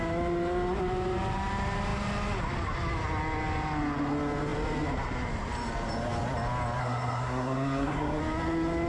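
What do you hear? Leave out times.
Go-kart engine heard from onboard while lapping a kart track, its revs climbing on the straights and dropping back for corners several times over.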